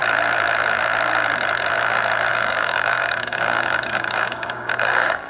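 Electric citrus juicer's motor running steadily as a half orange is pressed onto its spinning reamer, then stopping suddenly about five seconds in.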